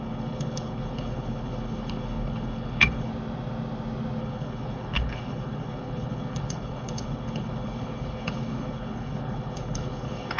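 Scattered clicks of a computer keyboard and mouse over a steady low hum, with louder keystrokes at about three, five and ten and a half seconds in.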